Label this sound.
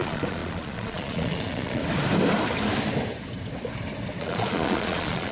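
sea waves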